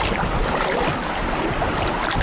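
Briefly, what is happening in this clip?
Paddling a Wilderness Systems Pungo kayak: water trickling and dripping off the paddle blades and lapping against the hull, with scattered small splashes at irregular intervals.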